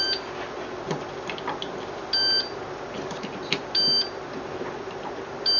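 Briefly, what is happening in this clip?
Fluke 37 multimeter beeping as its test probes touch the leads of components on a circuit board during a check for shorted semiconductors.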